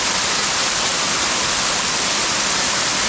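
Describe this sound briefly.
Small mountain waterfall, its water tumbling in several cascades over boulders into a rocky pool.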